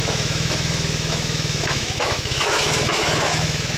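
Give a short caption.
A steady low motor-like hum.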